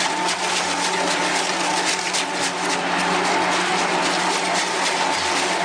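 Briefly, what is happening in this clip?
Twin-shaft shredder's toothed cutters tearing apart a rubber tyre: a steady machine drone with continuous rapid crunching.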